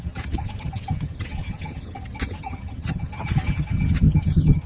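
Sheep flock sounds with faint bleating and a bell.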